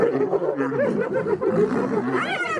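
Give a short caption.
Spotted hyenas squabbling over a buffalo kill: a dense chorus of many overlapping calls, with rising and falling groans, growls and quick high-pitched giggles and squeals.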